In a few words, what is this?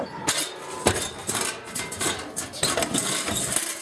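dog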